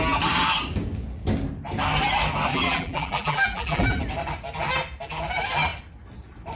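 Domestic waterfowl calling over and over in short bouts, easing off briefly about six seconds in.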